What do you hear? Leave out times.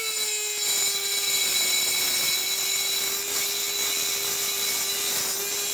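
Small high-speed rotary tool (die grinder) with a thin abrasive cutoff disc, grinding into cast iron to open up a crack before brazing.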